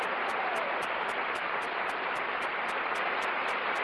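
Studio audience applauding: dense, even clapping heard on an old 1950 radio broadcast recording.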